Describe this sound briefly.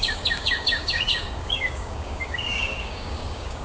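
Small songbirds chirping over a steady low outdoor rumble.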